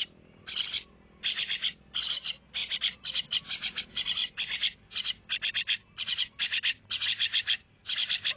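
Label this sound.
myna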